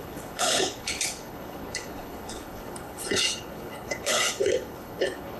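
Metal bread-maker pan clanking and knocking as it is handled and the finished dough is turned out of it, in several short, sharp clatters.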